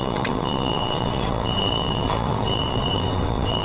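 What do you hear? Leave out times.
Brescia Metro train pulling into the underground station: its electric motor whine falls in pitch as it brakes, with a brief high squeal.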